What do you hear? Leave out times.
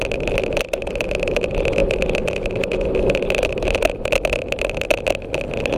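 A scooter riding along a concrete footpath. There is a steady whine and a rumble from the wheels, with a constant scatter of sharp clicks and rattles as it goes over bumps and joints in the path.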